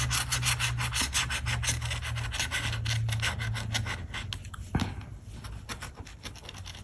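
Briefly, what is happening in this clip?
Bottle opener scraping the scratch-off coating from a lottery ticket in rapid, repeated strokes.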